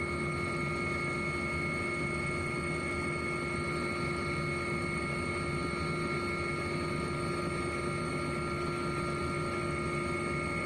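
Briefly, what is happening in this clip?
Aircraft engine running steadily, heard from on board: a constant rumble with several steady whining tones on top.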